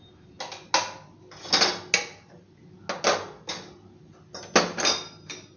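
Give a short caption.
A metal utensil clinking and scraping against cookware while the payasam is served out into a bowl.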